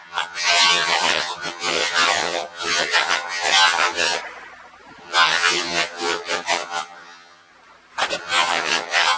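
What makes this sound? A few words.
speech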